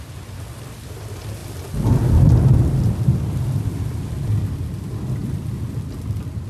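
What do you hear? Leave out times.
Steady rain with thunder.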